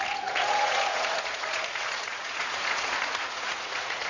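An audience applauding, a dense, steady clapping of many hands in a hall that carries on until speech resumes.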